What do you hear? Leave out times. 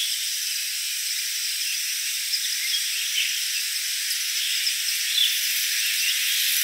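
Forest ambience.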